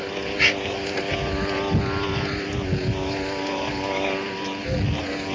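Small model-aircraft engines droning steadily at a constant pitch, two separate tones held level throughout, over low wind rumble and a few light knocks.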